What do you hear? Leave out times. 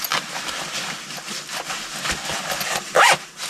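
Handling noises: clothing and objects rustling and scraping as a man moves and works with his hands.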